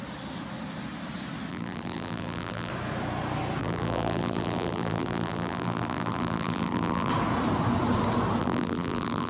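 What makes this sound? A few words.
road traffic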